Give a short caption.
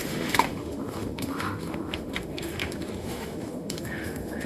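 A dog crunching and chewing nuts it has picked up off the road: faint, irregular crunches and clicks.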